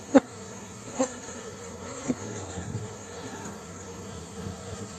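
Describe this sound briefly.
Bees buzzing in flight, a steady hum with a few overlapping tones. Three spells of louder low rumbling noise come and go.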